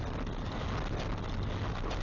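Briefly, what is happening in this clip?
A tractor-trailer's diesel engine is running steadily.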